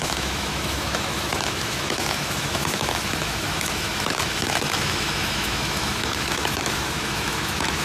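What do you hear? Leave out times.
Steady rain.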